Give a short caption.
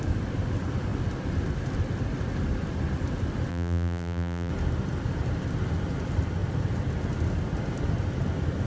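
Wind and rain of a tornadic storm passing over, heard from inside a car: a steady low rumble with a hiss over it that never lets up.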